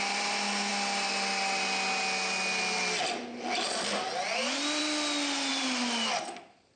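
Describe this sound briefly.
VEVOR magnetic drill press motor driving a 3/8-16 coarse tap through the chuck.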